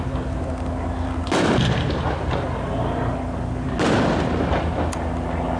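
Professional aerial firework shells bursting: two loud booms about two and a half seconds apart, each echoing away, with faint crackles after them.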